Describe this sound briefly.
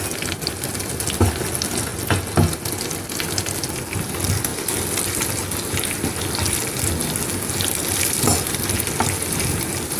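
Hot oil sizzling steadily in a small steel pan as a tempering of chana dal, garlic and dried red chillies fries over a gas flame. A spoon stirs it, clicking against the pan several times.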